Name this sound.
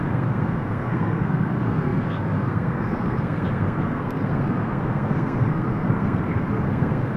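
outdoor ambience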